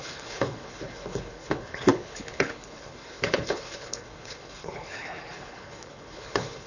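Knife blade scraping the wet grated-beetroot, salt and sugar cure off a cured salmon fillet in a plastic tub: irregular wet scrapes and soft clicks, a few seconds apart.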